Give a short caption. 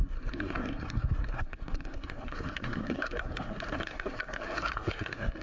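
Underwater noise picked up by a camera held below the surface: a steady low rumble of water against the housing, with a dense crackle of small clicks and shifting muffled sounds.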